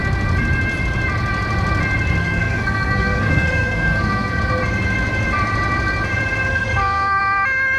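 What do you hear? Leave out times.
Ambulance two-tone siren alternating between a high and a low note, growing louder as the ambulance approaches, over the low rumble of truck and traffic engines.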